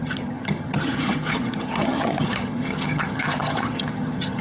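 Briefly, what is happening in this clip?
Jump starter's battery cables and plastic clamps being handled in their storage case: scattered clicks and rustling.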